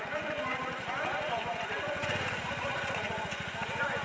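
Quad bike (ATV) engine idling with a steady, rapid putter, with voices talking over it.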